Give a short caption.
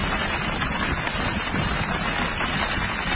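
Steady rushing noise of wind and water over flooded ground, with wind buffeting the microphone.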